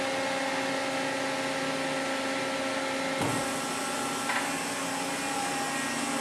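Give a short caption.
Hydraulic pump and motor of a 100-ton Accurpress press brake running with a steady hum.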